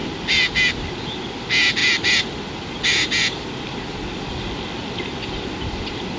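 A bird giving seven short, harsh calls in three quick groups of two, three and then two, over a steady low background noise.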